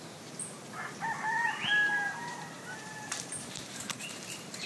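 A rooster crowing faintly: one long crow of about two seconds that steps up in pitch partway through. A single sharp click follows later on.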